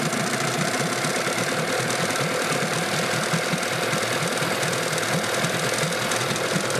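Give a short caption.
Yamaha 8 hp two-stroke outboard motor idling steadily with a rapid, even firing beat, holding its idle after a repair for a fault where it would not idle unless choked.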